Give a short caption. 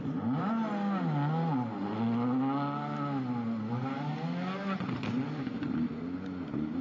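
Rally car engines revving hard through corners, the pitch swooping up and down with throttle lifts and gear changes.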